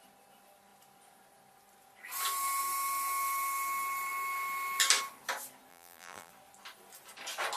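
A small electric screwdriver motor runs steadily with a high whine for about three seconds, driving a screw into a round plastic lamp fitting. It stops with a couple of sharp clicks, followed by light clatter of parts being handled on the bench.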